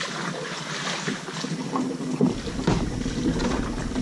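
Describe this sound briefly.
Kayak paddling: paddle strokes splashing in calm water.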